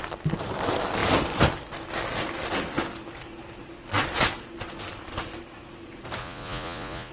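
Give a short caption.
Plastic packaging crinkling and cardboard boxes rustling as packages are handled and unpacked, with a few louder crinkling bursts. A steady faint hum runs underneath.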